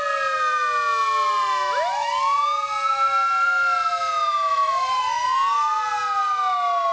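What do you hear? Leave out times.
Several fire brigade sirens wailing together.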